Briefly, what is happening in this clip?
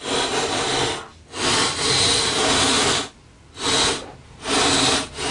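Sped-up hammering of copper wire on a steel bench block, with the rapid strikes blurred into hissy, rasping bursts.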